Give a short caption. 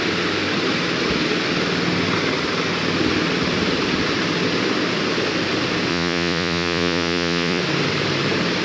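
A steady, even rushing noise that does not change, with no separate strokes or knocks in it.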